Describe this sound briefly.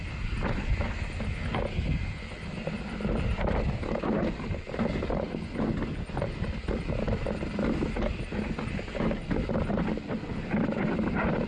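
Mountain bike descending a rocky trail: tyres clattering over rocks and the bike rattling with each hit over a constant rumble.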